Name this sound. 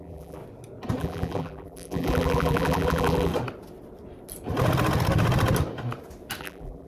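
sewing machine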